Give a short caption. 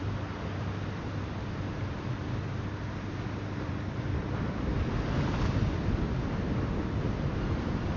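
Small waves gently breaking and washing up on a sandy beach.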